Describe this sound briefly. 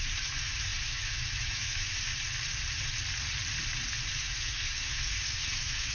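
Boerewors pieces frying in hot oil and garlic-and-herb butter in a pan.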